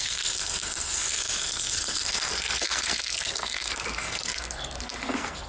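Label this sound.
watering can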